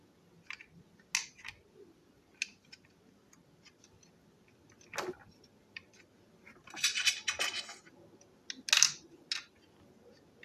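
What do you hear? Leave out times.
Scattered small clicks and taps of plastic toy train parts being handled and fitted together.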